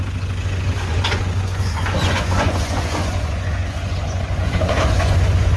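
Ghazi tractor's diesel engine running with a steady low hum, getting louder about five seconds in.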